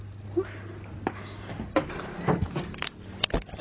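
A bungalow door being handled and opened: a string of sharp clicks and knocks through the second half, over a steady low hum that stops about two seconds in.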